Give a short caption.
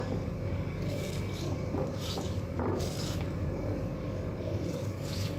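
Kitchen knife scraping and slicing through a ripe mango held in the hand: first paring off skin.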